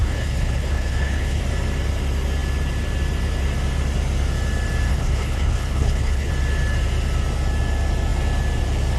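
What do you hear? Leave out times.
Helicopter in flight heard from inside the cabin: a loud, steady drone of engine and rotor, with a thin high whine running through it.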